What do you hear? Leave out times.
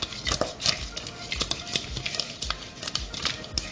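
Sauce-glazed chicken wings being tossed in a mixing bowl: a steady run of irregular soft knocks and clatter as the wings tumble against the bowl and each other, with a few louder knocks along the way.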